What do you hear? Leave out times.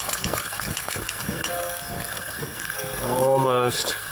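Coleman Peak 1 Model 400 white-gas backpacking stove burning over a steady hiss.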